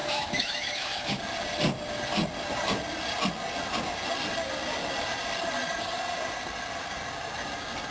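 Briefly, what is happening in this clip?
Black Five steam locomotive 44871, a two-cylinder 4-6-0, moving slowly away under steam.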